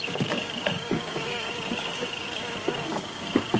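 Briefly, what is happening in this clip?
Footsteps, scuffs and scrapes of climbers clambering over limestone rock.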